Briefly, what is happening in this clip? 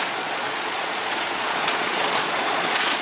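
A river rushing steadily, a constant loud hiss of moving water.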